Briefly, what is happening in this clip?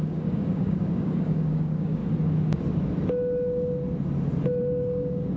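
Cabin of an Airbus A320-200 taxiing: a steady low hum and rumble from the jet engines and rolling gear.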